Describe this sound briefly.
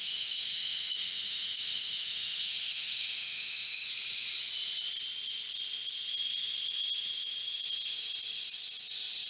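T-Rex 450 RC helicopter's tail drive spinning with the tail blades off.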